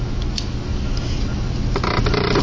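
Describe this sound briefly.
Plastic Bakugan toy being folded shut by hand.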